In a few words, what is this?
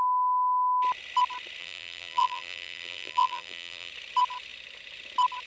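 test tone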